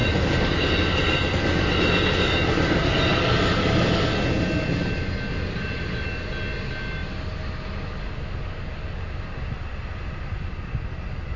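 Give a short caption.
Amtrak P42DC diesel locomotive sounding its horn at a grade crossing.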